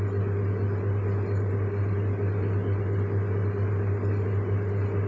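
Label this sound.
mechanical hum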